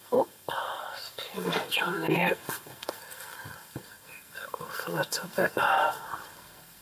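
A woman speaking very quietly under her breath, in two short stretches.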